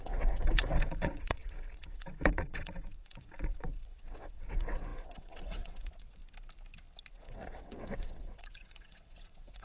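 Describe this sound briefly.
Underwater water noise picked up through a speargun-mounted action camera's housing: irregular swishing and gurgling as the spearfisher moves through the water.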